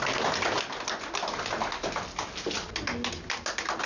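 An audience applauding: an irregular patter of many hands clapping.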